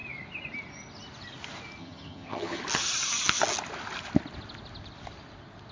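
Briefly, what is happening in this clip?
Fly reel's click-and-pawl drag ratcheting in about five bursts as a hooked brown trout is played, with the fish splashing at the surface.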